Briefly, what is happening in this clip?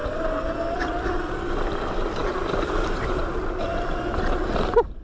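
Electric motor whine from a Razor MX650 pit bike converted with a 72-volt MY1020 motor, riding under power. The pitch climbs slowly as it gains speed.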